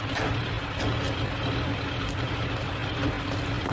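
A vehicle engine idling with a steady low rumble, with a few light knocks: one about half a second in, another about a second in, and one near the end.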